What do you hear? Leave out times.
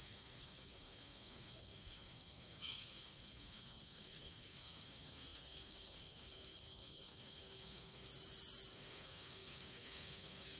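A dense chorus of insects trilling steadily at a high pitch, a fast unbroken buzz that does not let up. A faint low steady hum runs underneath.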